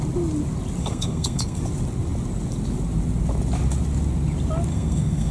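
A low steady rumble, a little stronger near the end, with a few faint short chirps, clicks and a brief low call scattered through it.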